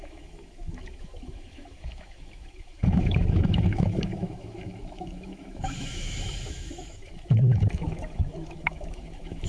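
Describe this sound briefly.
Scuba diver breathing through a regulator underwater: a short hiss on each inhale.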